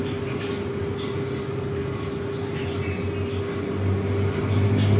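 Steady mechanical hum with one constant tone and a low rumble that grows louder about two-thirds of the way through.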